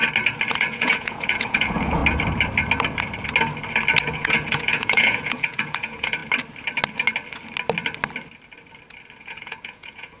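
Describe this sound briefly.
Thunderstorm.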